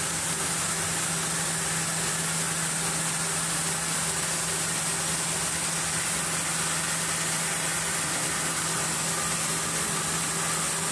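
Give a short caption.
Band sawmill machinery running steadily: a constant low hum with a high hiss, unchanging throughout.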